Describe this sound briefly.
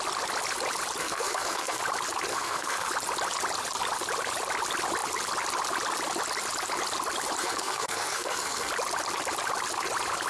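Aquarium water trickling and splashing steadily, the sound of the external filter's return flow circulating the tank water.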